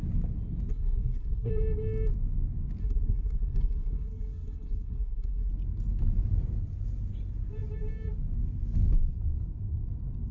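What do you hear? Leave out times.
Steady road and engine rumble inside a moving car's cabin.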